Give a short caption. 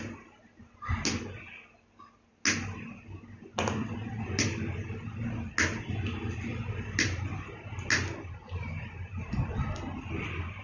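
Chrome-vanadium pliers snipping and working the bared ends of a stranded electrical cable's wires: about nine sharp snaps at irregular intervals.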